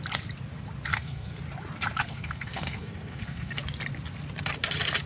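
A hooked fish splashing at the surface of the water as it is reeled in: faint, irregular small splashes and ticks, coming closer together about five seconds in.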